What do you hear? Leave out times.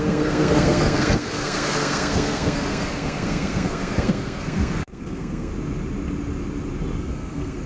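Road traffic heard from a moving vehicle.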